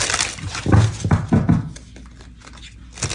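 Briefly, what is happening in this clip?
Deck of reading cards being hand-shuffled: the cards tap and knock together and against the table.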